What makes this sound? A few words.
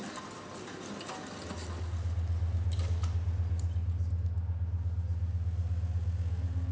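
loudspeaker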